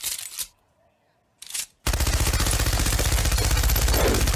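Machine gun firing: two brief noisy bursts, then from about two seconds in, continuous rapid automatic fire, loud and evenly repeating.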